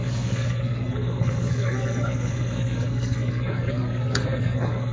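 Steady low mechanical hum, with a faint click about four seconds in.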